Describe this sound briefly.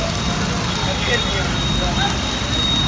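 Steady low roar of a street-stall gas burner under an iron wok of stir-frying noodles, with faint voices and traffic in the background.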